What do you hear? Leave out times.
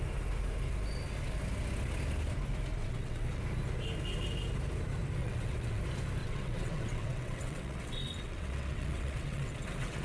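Engines of tractors and motorcycles running steadily as they cross a railway level crossing. A few short high beeps sound now and then.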